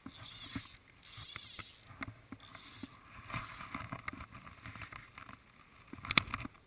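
Water lapping and gurgling against the hull of a small boat, with scattered light knocks and one sharper knock about six and a half seconds in.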